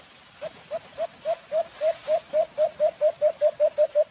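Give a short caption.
Caged alimokon wild dove calling.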